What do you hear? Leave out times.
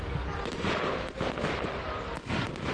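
Aerial fireworks going off: a dozen or so sharp cracks and bangs at irregular intervals from bursting shells.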